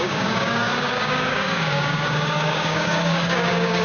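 Several U-car class dirt-track race cars running at speed together, engines held steady around the oval and growing a little louder near the end as the pack passes close.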